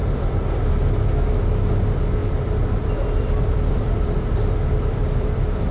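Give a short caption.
City bus engine running at low speed, heard from inside the cabin as a steady low rumble while the bus creeps forward and waits in traffic.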